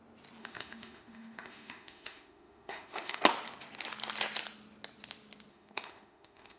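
Plastic food packets crinkling and rustling as they are handled and lifted out of a plastic tray, with a sharp click a little after halfway. The rustling is loudest around the middle and then thins out.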